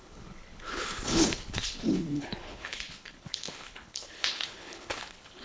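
Irregular knocks, clicks and rustles of a handheld camera being carried by someone walking, with footsteps on a concrete floor.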